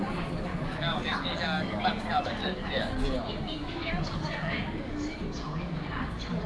HSR Taichung Station, Taiwan - Ticket counter at the station
Ticket counter at the station, Station message broadcast
Binaural recordings, Sony PCM D100+ Soundman OKM II